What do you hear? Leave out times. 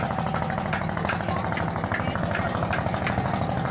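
A small engine idling steadily, an even low hum with light ticking over it.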